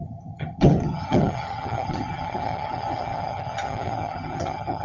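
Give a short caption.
Box truck engine running at idle, heard from inside the cab, with scattered knocks and handling thumps.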